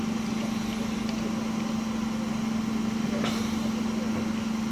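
A machine running steadily, giving a constant low hum with no change in pitch or level. A faint click comes about three and a half seconds in.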